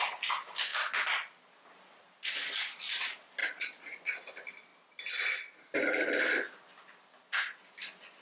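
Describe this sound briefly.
Small metal tools and dishes being handled on a tabletop: a busy run of light clinks, taps, scrapes and rubbing.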